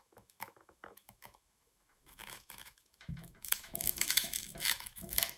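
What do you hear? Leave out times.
An inflated latex balloon is squashed under a figurine's base.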